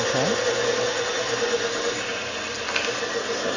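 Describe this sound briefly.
Band saw coasting down after being switched off: a steady mechanical hum that slowly fades.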